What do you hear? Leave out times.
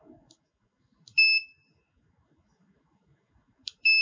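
Key-press beeps from an AWC7824k laser-cutter controller's touchscreen as a pen taps in a value: three short, high beeps, each just after a light tap.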